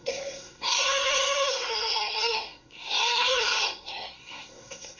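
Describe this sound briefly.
An infant crying in long, loud wails.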